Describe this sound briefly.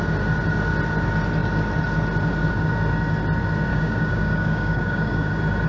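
A few short beeps.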